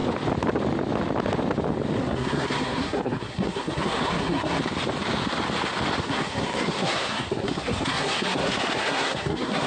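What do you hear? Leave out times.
Wind rushing over a skier's phone microphone, mixed with the hiss of skis running on groomed snow, a loud steady noise that dips briefly a few times.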